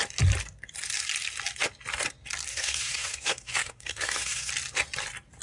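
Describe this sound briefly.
Dried crispy clay, coated in glitter, being squeezed and pulled apart by hand.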